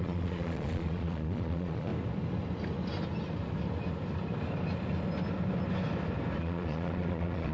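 Steady low rumble of road traffic and the car's own running, heard from inside the cabin, with heavy lorries passing close alongside.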